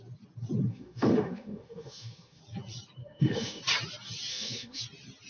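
Blackboard duster scrubbing chalk off a chalkboard in repeated, irregular wiping strokes, with a few sharper, louder strokes among them.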